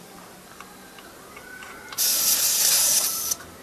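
A sharp hiss of air escaping from a car tyre's valve stem for just over a second, starting about two seconds in, as a cap-type TPMS sensor is screwed down onto the valve and presses open the valve core until it seals.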